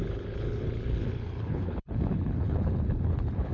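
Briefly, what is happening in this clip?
Husqvarna 701 single-cylinder dual-sport motorcycle running at a steady cruise on a gravel road, with wind noise on the microphone.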